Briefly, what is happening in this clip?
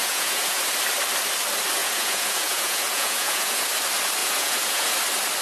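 Shiraito Falls: many thin threads of water spilling from a mossy rock face and splashing below, making a steady, even hiss that is brightest in the upper range.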